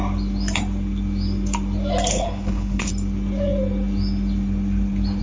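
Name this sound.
splash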